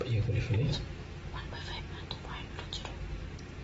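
A man's voice speaks briefly and quietly, then goes into soft muttering under his breath, with a few faint light ticks.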